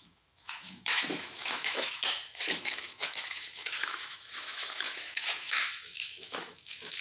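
Crinkling and tearing of chocolate packaging: a small cardboard box of Lindor truffles being torn open, then the twist wrapper of a truffle being untwisted. Dense irregular crackling that starts after about a second and a half of quiet.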